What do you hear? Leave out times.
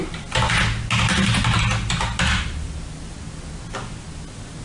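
Typing on a computer keyboard: a quick run of keystrokes.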